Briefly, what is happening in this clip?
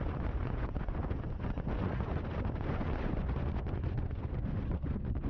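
Wind rumbling loudly and steadily on the microphone of a camera mounted on a moving motorbike, with the bike's engine and road noise mixed underneath.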